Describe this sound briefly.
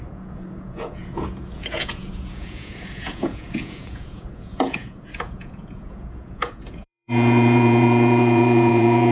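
Small metal and plastic clicks and taps from hand tools working on the valve cover of a straight-six, over a low shop hum.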